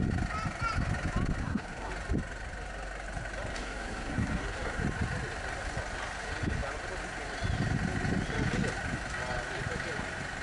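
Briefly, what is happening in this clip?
Mercedes-Benz W123 saloon's engine idling loudly and steadily.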